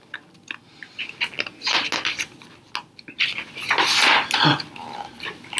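Paper rustling and crinkling as a picture book's page is handled and turned, with small clicks and a few short crackling bursts, the longest about three and a half to five seconds in.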